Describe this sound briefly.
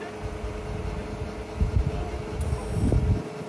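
Steady electric hum of a scissor lift's power unit.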